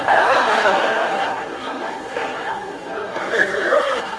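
Laughter and chuckling.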